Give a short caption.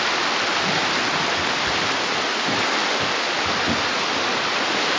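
Steady rushing of river water flowing fast past the bank, an even hiss with no letup.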